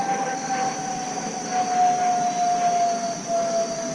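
A distant siren holds one long tone that slowly and steadily falls in pitch. Under it runs a steady high chorus of insects.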